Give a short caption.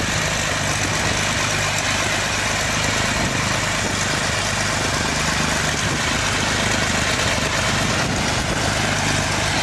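The geared Continental GO-300 six-cylinder engine of a Cessna 175 running steadily on the ground with its cowling off and the propeller turning. This is the engine's revival after ten years out of service.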